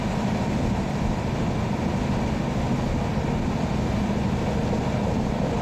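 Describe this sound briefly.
Steady rumble and rush of an Indian Railways LHB passenger coach running at high speed, heard from inside the coach: wheels on rails under a constant noise.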